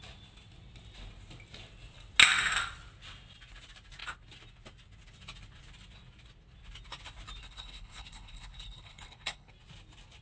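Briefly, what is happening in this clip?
Scattered clicks, taps and scrapes of a cut aluminium can and a sheet of cardboard being handled on a stone countertop.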